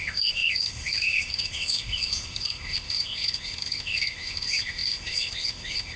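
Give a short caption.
A background nature track of insects chirping in a fast, even pulse, with many short bird chirps and twitters over it and a low rumble underneath.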